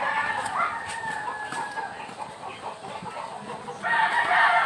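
Rooster crowing: a long crow trailing off in the first two seconds, and another starting about four seconds in.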